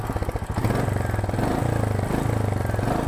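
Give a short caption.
Royal Enfield Meteor 350's 349 cc single-cylinder engine heard at the exhaust.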